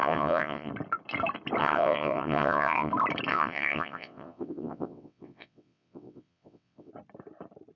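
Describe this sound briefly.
Water sloshing and churning, heard muffled through a tiny action camera's own microphone as it is moved about under water.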